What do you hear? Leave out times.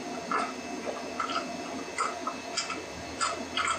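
A person gulping a drink from a plastic cup: about six faint swallowing clicks at uneven intervals.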